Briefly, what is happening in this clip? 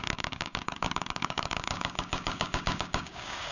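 Several .303 Vickers machine guns firing together in long, rapid, overlapping bursts, with short lulls a few times.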